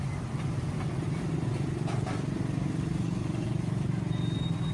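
An engine running steadily nearby, a continuous low rumbling hum, with a brief high-pitched beep near the end.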